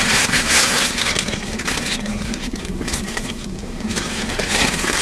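Paper sandwich wrapping rustling and crinkling as a sub is unwrapped by hand, louder at the start and again near the end.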